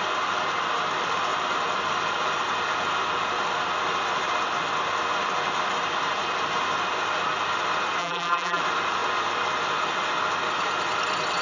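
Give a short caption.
Metal lathe running, its spindle turning a starter ring gear while a turning tool faces it down.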